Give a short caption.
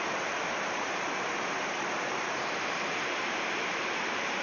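Loud, steady rushing noise with no distinct events.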